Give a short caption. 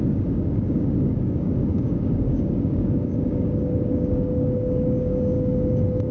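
Jet airliner cabin noise: the steady loud rush of the engines and airflow heard from a window seat over the wing, with a constant humming tone above the rumble.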